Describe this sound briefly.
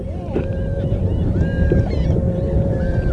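Wind rumbling on the microphone over open water, with a steady droning tone and many short, repeated bird-like calls.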